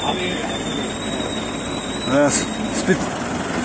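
Truck-mounted aerial lift running as its boom swings: a steady low machine hum with a faint, thin, steady high whine from the hydraulic drive, and a small click near the end.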